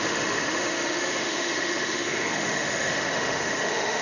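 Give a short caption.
Milling machine fly cutter taking a decking pass across the cast iron deck of a Ford Model A engine block: a steady, loud machining noise with a high whine, during the pass that cleans up the block's distorted deck surface.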